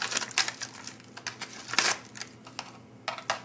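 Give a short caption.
An MRE shortbread cookie pouch of stiff plastic-foil laminate being handled, slit open with a pocket knife and its inner wrapper pulled out: a run of irregular crinkles, rustles and scrapes.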